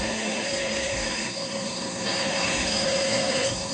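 Vacuum cleaner running with a steady motor whine, its pitch dipping slightly about halfway through and again near the end.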